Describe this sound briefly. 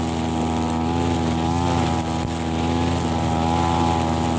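Brush cutter engine running steadily while cutting grass, its pitch dipping and rising repeatedly as the cutting head meets the grass.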